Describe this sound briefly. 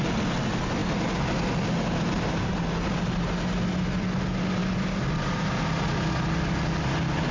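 Ford 289 V8 with dual exhaust running at a steady highway cruise, heard from inside the cabin as a low, even drone with road and wind noise.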